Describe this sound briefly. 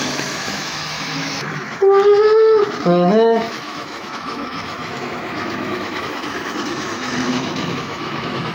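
A model train running fast along the track.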